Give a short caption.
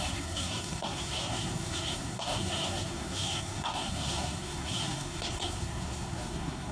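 Beaten eggs sizzling and frying in a large iron wok while a steel ladle stirs and scrapes them.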